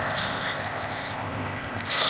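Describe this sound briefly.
Brushless-motor RC monster truck driving in full-throttle bursts on loose gravel: a short rising electric whine with the tyres spraying stones, several times, between quieter stretches.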